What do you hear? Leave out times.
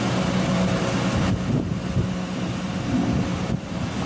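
Hyundai R300LC-9A excavator's engine and hydraulics running steadily as the Daedong pile driver attachment is positioned and clamped onto a steel sheet pile: a constant hum at several fixed pitches, with a few short knocks of steel on steel.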